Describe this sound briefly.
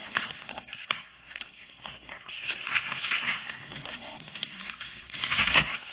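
Hands handling paper: a kraft envelope and a sheet of pink wrapping paper rustling and crinkling in short irregular bursts, with a few brief quiet gaps.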